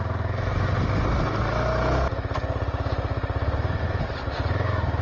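Yamaha R15 V4's single-cylinder engine running as the motorcycle is ridden slowly, heard through a mic inside the rider's helmet. The sound shifts abruptly about two seconds in.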